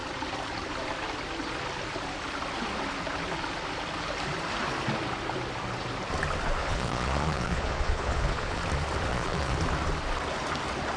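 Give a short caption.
Water rushing through a concrete irrigation channel and spilling over a wooden weir board.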